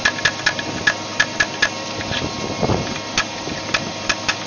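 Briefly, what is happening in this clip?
Pneumatic upholstery stapler firing staples into plywood.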